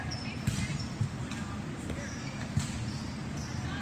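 Volleyballs striking and bouncing on a hard gym floor: several sharp thuds, the loudest nearly three seconds in.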